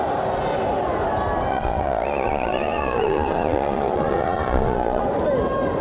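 Crowd of spectators shouting and chattering, many voices overlapping into a steady din, with one high wavering call standing out for about a second near the middle.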